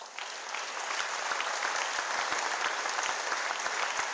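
Audience applauding, building up over about the first second and then holding steady.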